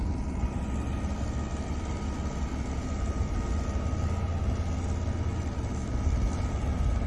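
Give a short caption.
Heavy diesel construction machinery running steadily, a tipper truck and a single-drum road roller, with a strong low rumble.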